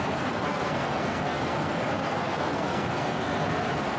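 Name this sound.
creek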